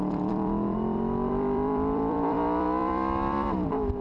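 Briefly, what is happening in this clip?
Honda VFR800's V4 engine under way: it runs steady, with quick dips and rises in pitch during gear changes.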